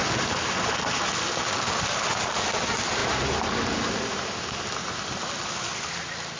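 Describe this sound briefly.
A line of SUVs and pickup trucks driving past close by on a dirt road, engines running and tyres crunching.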